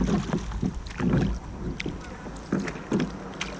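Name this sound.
kayak paddle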